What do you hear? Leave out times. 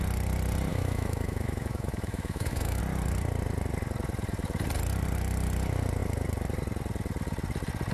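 Kawashima 7 hp, 208 cc single-cylinder gasoline stationary engine running, driving a CVT torque converter belt drive.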